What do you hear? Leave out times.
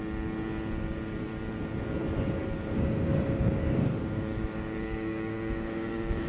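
Yamaha RX-King's single-cylinder two-stroke engine running at a steady cruise.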